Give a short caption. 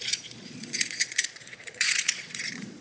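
Small plastic autogate remote control handled and pressed back together: irregular clicks, taps and rattles of the plastic casing, with light metallic clinks from its key ring.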